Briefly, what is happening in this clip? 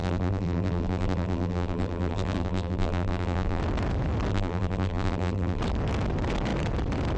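Strong storm wind blasting the phone's microphone in a loud, unbroken rumble with constant buffeting, over heavy surf breaking on the beach.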